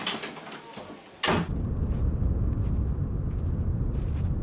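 Soft rustling and scraping of a jacket being handled, then a sudden loud hit about one and a half seconds in, followed by a steady low rumble.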